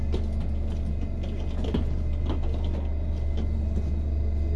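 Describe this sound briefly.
Steady low hum of a stationary MP14 metro train's onboard equipment, heard from inside the car, with scattered footsteps, knocks and rolling suitcase wheels as passengers board through the open doors.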